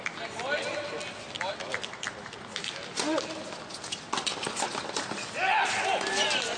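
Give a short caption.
Tennis balls struck by rackets and bouncing on a hard court.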